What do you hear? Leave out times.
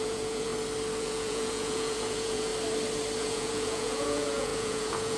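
Pepsi poured from a plastic bottle into a plastic jug, the cola fizzing and foaming with a steady hiss, over a steady background hum.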